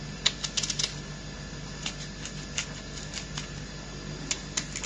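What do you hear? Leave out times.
Scattered light clicks and taps, irregular and closely spaced for stretches.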